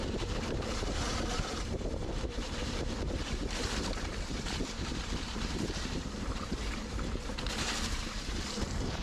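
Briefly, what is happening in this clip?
Wind blasting the action camera's microphone as a mountain bike rides fast over a rough, wet dirt trail, with the bike and tyres rattling over the ground.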